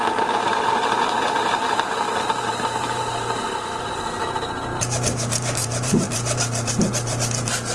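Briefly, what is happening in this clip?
Electric tabletop grain mill running, grinding buckwheat into flour with a steady, dense rasping grind.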